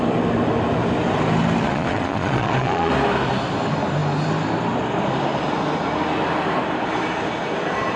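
Manx Electric Railway electric tramcar running along its track with a steady rumble of wheels and motor. From about one and a half to four and a half seconds in, an engine hum rises and falls over it, likely a road vehicle near the microphone.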